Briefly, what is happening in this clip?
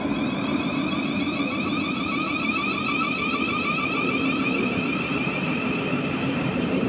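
South Western Railway Class 707 electric multiple unit pulling away along the platform. Its traction motors give a whine that rises in pitch as it accelerates, over a steady rumble of wheels on the rails.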